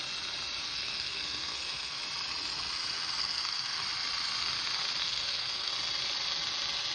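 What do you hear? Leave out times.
Märklin Z-scale model locomotive running on its track.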